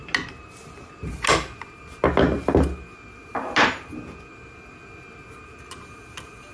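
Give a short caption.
Metal clicks, clinks and knocks of wrenches on a CNC router spindle's collet nut as a 90-degree V-bit is fitted and tightened.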